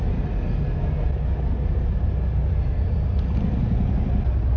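Wind buffeting the wearable camera's microphone: a steady low rumble, with a few faint clicks from handling about three and a half seconds in.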